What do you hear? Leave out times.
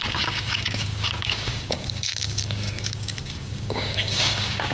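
Papery husk of a ground cherry crackling and tearing as it is picked and ripped open by hand, amid rustling leaves: a string of short, sharp crackles in two spells, quieter in between.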